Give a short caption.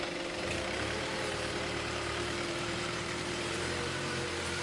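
Horizontal paper/cardboard baler running in production: a steady machine hum with one held tone, over a low rumble that shifts in pitch a couple of times as the conveyor feeds cardboard and the baler presses it.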